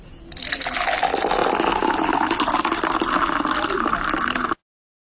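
Bael-fruit sherbet poured in a stream into a steel tumbler, splashing and frothing as the glass fills. The pouring starts about half a second in and cuts off suddenly near the end.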